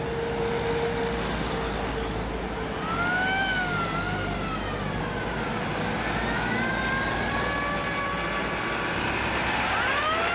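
A siren wailing, rising and falling in pitch three times, over the steady running of passing WWII-era military vehicle engines.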